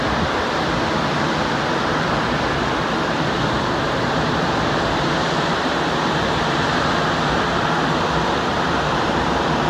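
Steady, even outdoor rushing ambience with no distinct events.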